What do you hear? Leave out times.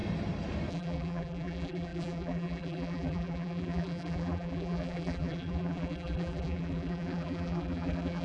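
Covered grain hopper cars of a freight train rolling past close by: a steady rumble of wheels on rail, with irregular clicks as the wheels cross rail joints.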